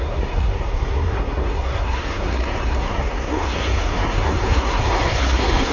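Providence and Worcester freight train approaching, its rumble growing steadily louder as it nears. A faint steady whine joins in about halfway.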